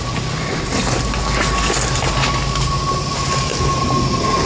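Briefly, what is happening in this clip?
Footsteps through woodland undergrowth.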